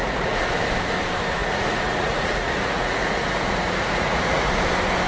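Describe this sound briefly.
Electric motor and propeller of a Dynam Hawk Sky RC plane running steadily in flight under a heavy rush of wind, heard through the plane's onboard camera microphone, with a faint steady hum.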